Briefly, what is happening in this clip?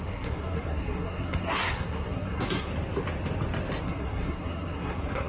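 Hands unwrapping and opening a cardboard baseball-card hobby box: scattered crinkles, crackles and clicks of packaging and cardboard.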